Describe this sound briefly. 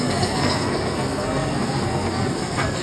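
Big Thunder Mountain Railroad mine train climbing a lift hill: a steady rattle and rumble of the coaster cars and track.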